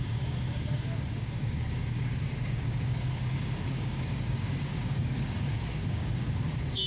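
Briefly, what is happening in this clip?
City traffic heard from inside a moving car: the car's engine runs steadily.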